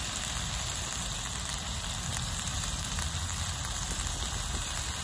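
Teriyaki sauce of butter, ginger, soy sauce and honey sizzling in a hot pan over a wood fire: a steady hiss with faint scattered ticks.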